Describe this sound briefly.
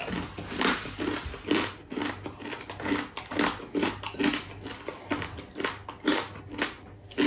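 Close-up crunchy chewing.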